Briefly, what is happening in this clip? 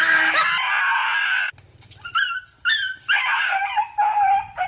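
A frightened dog yelping and crying.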